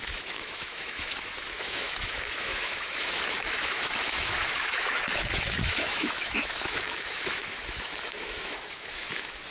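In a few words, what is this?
footsteps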